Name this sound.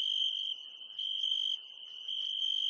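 cricket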